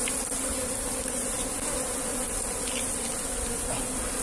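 Honeybees buzzing in a steady hum around an opened log hive whose comb is being cut out for honey, the colony stirred up by the harvest.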